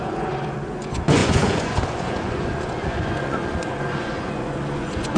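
Two aerial firework shells bursting with loud booms about four seconds apart, each trailing off in an echoing rumble.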